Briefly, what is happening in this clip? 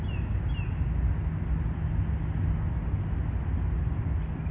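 Steady low outdoor rumble with a bird chirping now and then in short clusters of quick falling notes.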